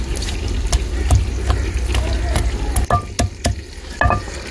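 Wooden pestle pounding ginger in a stone mortar: irregular knocks and crunches as the ginger is crushed into paste. The blows come sharper and closer together in the second half, the loudest a double knock near the end.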